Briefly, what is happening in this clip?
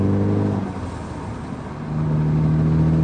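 Mercedes-Benz CLA250's turbocharged four-cylinder engine accelerating through the gears. The engine note climbs and drops at two quick shifts.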